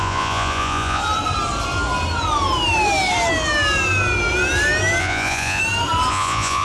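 Several sirens wailing at once, their slow rising and falling tones overlapping and crossing, over a low rumble of vehicles.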